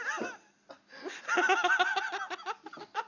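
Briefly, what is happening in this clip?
Laughter in three bursts with short pauses between them, over a faint steady hum and scattered short clicks.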